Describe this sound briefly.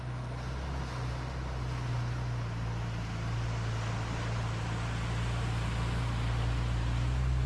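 A vehicle driving: steady low engine hum with road noise.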